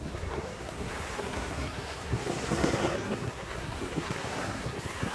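Strong coastal wind buffeting the microphone, with a gust that swells about two and a half seconds in.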